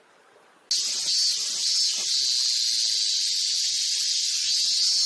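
Cicada singing: a loud, steady, high-pitched buzz that starts suddenly about half a second in and holds without a break.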